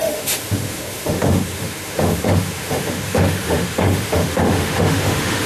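Marker writing on a whiteboard hung by a cord, heard as a series of irregular short taps and knocks as each stroke presses on the board.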